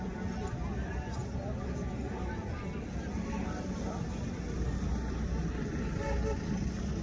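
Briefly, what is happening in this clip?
Busy town-street ambience: motor traffic running, with people's voices mixed in, starting abruptly a moment in.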